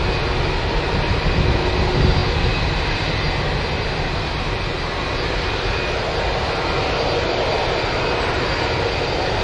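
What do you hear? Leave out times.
Distant airliner jet engines as a low, steady rumble.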